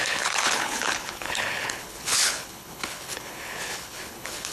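Plastic spaghetti packet crinkling and rustling as the dry pasta is pulled out and handled, loudest in the first couple of seconds, with a few light clicks in between.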